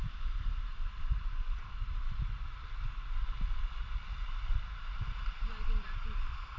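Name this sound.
stream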